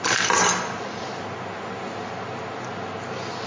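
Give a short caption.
Tableware clinking.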